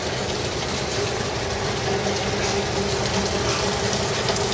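Heavy summer rain pouring steadily, heard from indoors through a window.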